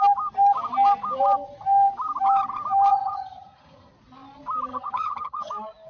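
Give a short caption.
Caged zebra dove (perkutut) cooing.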